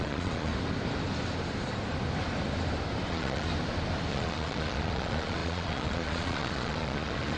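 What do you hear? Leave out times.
Freight train passing: a long string of container and box wagons rolling by at speed with a steady rolling noise.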